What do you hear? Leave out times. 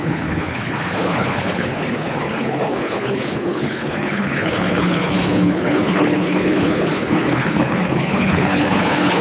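Engines of a pack of super trucks, stock-car racing pickups, running hard as they lap a short oval. Loud and continuous, swelling and easing a little as the pack passes.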